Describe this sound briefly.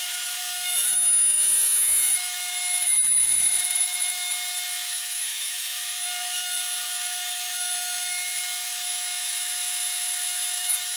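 DeWalt plunge router running with a steady high whine, its bit cutting into a plywood workpiece.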